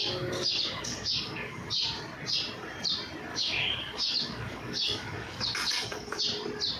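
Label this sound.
animal chirping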